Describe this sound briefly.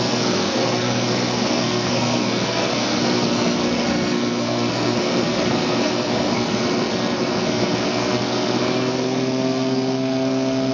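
Cessna 402B's twin piston engines and propellers heard from inside the cabin.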